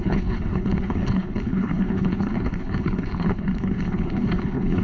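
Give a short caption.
Steady rumble of a mountain bike riding along a dirt trail, picked up by a bike-mounted GoPro: tyre noise and wind on the microphone, with small knocks and rattles here and there.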